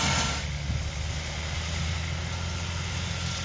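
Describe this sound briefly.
Fendt 930 tractor's six-cylinder diesel running steadily under load while towing a Kverneland u-drill seed drill through the soil.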